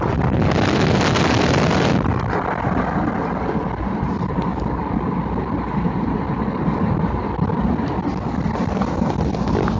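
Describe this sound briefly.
Car driving along a road, with a steady rumble of engine and tyres heard from inside the cabin.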